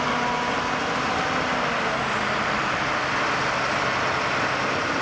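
Diesel engines of dump trucks and a bulldozer running steadily: a dense mechanical noise with an engine hum beneath it.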